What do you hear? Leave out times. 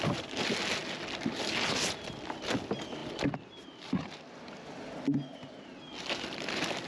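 Rustling and handling noise as clothes are pulled out of a plastic tub and a plastic trash bag. It comes in two irregular spells, with a few sharp knocks in between.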